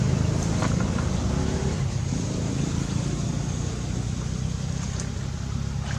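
Steady low rumble that slowly fades, with a few faint clicks.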